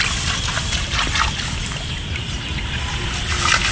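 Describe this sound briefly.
Someone wading through a flooded rice paddy: irregular splashes and trickling water, with rice leaves brushing past.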